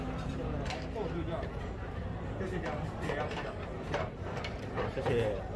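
Background chatter of several voices in a busy restaurant dining room, over a steady low hum, with a few sharp clinks.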